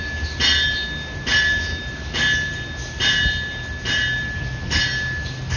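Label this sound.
bell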